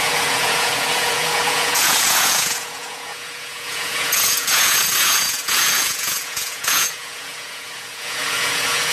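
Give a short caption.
Electric hammer drill chiseling out the concrete bathroom floor under a washbasin in repeated bursts with short pauses, breaking through to reach the leaking water pipe.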